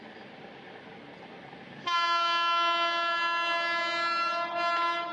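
Horn of an Indian Railways WAP-7 electric locomotive, one long steady blast of a little over three seconds starting about two seconds in, wavering briefly just before it stops. Under it runs the rumble of the approaching train running through the station.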